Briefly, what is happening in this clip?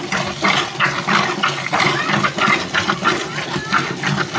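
A cow being milked by hand: milk squirting from the teats into a plastic bucket in a steady rhythm of short jets, one per pull.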